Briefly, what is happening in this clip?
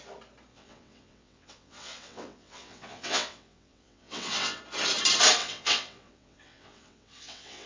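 Kitchen clatter as a countertop toaster oven's door and rack are handled and a baking dish is fitted in.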